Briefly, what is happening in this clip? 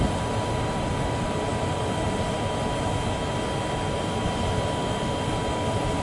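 Aircraft turbine running steadily: a constant rushing noise with a steady high-pitched whine on top.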